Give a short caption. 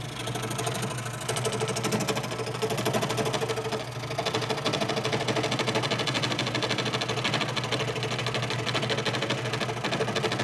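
WEN benchtop scroll saw running steadily, its blade stroking rapidly up and down as it cuts a curved line through a wooden board.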